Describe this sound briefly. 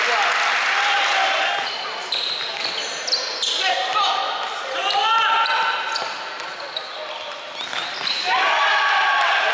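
Indoor futsal play on a wooden sports-hall floor: sneakers squeaking in short sliding chirps, the ball being struck and bouncing, and players' voices calling out.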